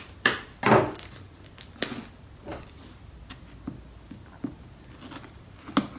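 Light handling noises: scattered clicks and taps with a brief rustle about a second in, as a small cardboard box and its contents are worked open by hand, with the sharpest clicks near the end.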